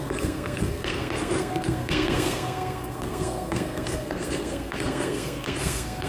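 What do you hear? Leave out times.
Chalk writing on a chalkboard: a run of short taps and scratchy strokes as a word is written by hand.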